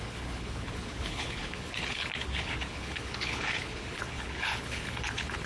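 Pages of a handmade paper junk journal being turned and handled: a few clusters of short, dry paper rustles and light taps, beginning about one and a half seconds in.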